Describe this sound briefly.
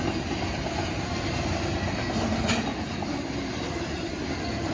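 Double-stack intermodal freight cars rolling past close by: a steady noise of steel wheels on rail.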